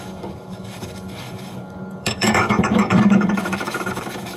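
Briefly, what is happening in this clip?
Gas-stove burner parts being scrubbed with a sponge and steel wool over a bowl of soapy water in a stainless steel sink: wet rubbing and scraping, with four louder bursts of scrubbing and metal clinks, over a faint steady hum.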